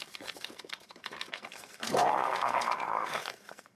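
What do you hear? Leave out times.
A monster growl.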